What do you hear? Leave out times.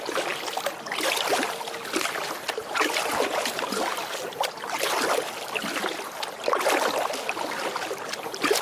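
Small waves lapping and splashing irregularly against the hull of a Future Beach Adventure 8.6 kayak, a steady run of uneven little slaps.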